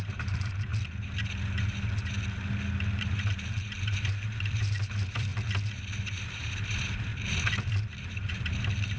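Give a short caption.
Suzuki Samurai 4x4 cruising on the road, a steady low engine drone mixed with road and wind noise. It is picked up by a camera in its sealed housing, which the uploader says doesn't capture the sound quite right.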